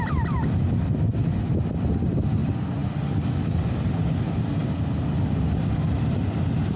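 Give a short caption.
Sunshine 1100 combine harvester running steadily as it cuts wheat, a continuous low engine rumble with machinery noise over it.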